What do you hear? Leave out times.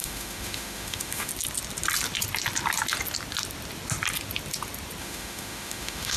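Soaked, mushy recycled soap pieces being squeezed and kneaded by hand in a glass bowl: soft, wet crackling crunches as the soap is pressed and broken apart.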